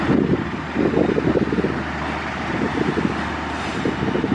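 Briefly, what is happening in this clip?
Passenger train coaches rolling past at close range, wheels squealing on the rails in short bursts over a steady low diesel drone. The drone swells as the rear power car passes.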